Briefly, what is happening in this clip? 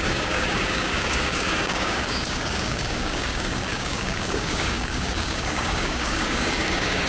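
Heavy rain falling steadily on a city street, over a low rumble of road traffic.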